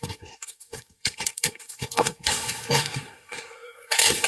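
Clicks, light knocks and scraping of the plastic and metal parts of a small 3D printer's extruder and hotend assembly being handled, with rustling from gloved hands. A string of sharp clicks comes first, then denser scraping and rustling from about one and a half seconds in, and a louder rustle near the end.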